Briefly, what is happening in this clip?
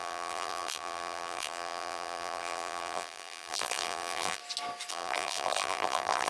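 Scattered clicks and short scrapes of a small hand tool working a PetroBond sand mould around its sprue pins, over a steady high hum.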